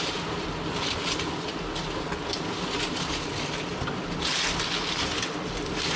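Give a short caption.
Dry branches and dead leaves rustling and crackling in a string of short bursts as they are gathered and handled. Under them runs the steady rush of a stream.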